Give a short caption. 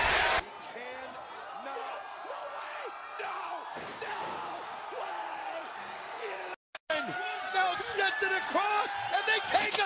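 Wrestling broadcast audio: voices over arena noise, with occasional sharp thuds.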